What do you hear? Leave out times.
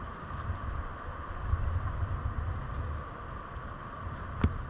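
Rushing whitewater of a creek rapid at high spring flow, heard from the kayak, with low rumbling of wind on the microphone.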